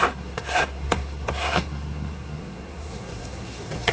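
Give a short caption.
Cleaver sawing through tough pineapple rind on a wooden cutting board: a rasping scrape, broken by repeated knocks of the blade on the board.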